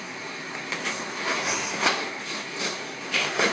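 Restored PCC streetcar running along its track, heard from inside the car: a steady rumble of wheels on rail, with a few sharp knocks and brief high-pitched wheel squeals around the middle.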